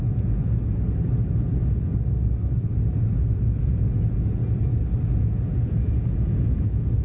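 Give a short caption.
Steady jet airliner cabin noise from engines and airflow, heard from a window seat by the wing: a constant low rumble with a faint steady whine above it.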